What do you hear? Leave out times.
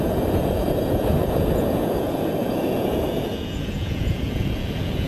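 Wind from a paraglider in flight rushing over the harness-mounted camera's microphone.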